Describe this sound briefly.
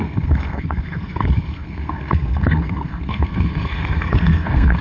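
Choppy sea water splashing and sloshing against the bow of a Perception Essence 17 sea kayak as it is paddled through waves, with wind buffeting the microphone.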